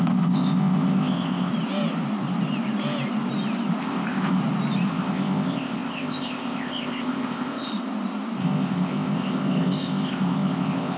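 Steady low rumble with birds chirping faintly over it, in short scattered calls.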